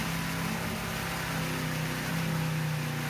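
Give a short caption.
Towing boat's engine running steadily under load.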